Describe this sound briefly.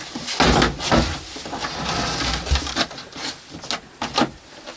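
Scattered knocks, clunks and rustling as a portable gas grill is unpacked from its plastic carrying case and set up on a wooden table.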